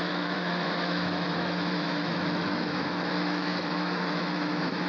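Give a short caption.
Outboard motor running steadily at cruising speed, driving a small boat along, with the rush of water from the wake.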